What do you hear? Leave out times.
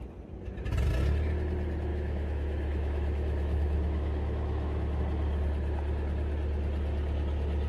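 After a few faint clicks.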